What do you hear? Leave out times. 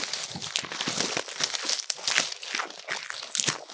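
Close-up crinkling and rustling of a dried grass plume and a silver tinsel garland brushed and handled against a binaural microphone. It is a dense stream of small crackles.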